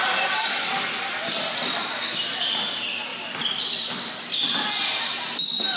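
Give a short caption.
Basketball game on a hardwood gym floor: sneakers squeaking and the ball bouncing as players run the court, with spectators' voices echoing in the hall.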